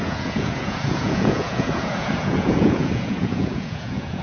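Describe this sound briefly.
Wind buffeting the microphone over a steady outdoor rush.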